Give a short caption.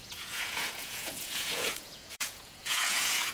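Work with a hand tool.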